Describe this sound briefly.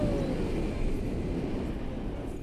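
Wind rushing over the camera microphone in flight under a paraglider.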